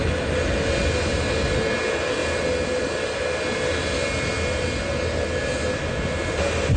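Jet engines of a jet-powered drag-racing semi truck idling with a steady whine. Near the end a sudden loud, deep rumble breaks in as the engines light up into the flame-shooting afterburner run.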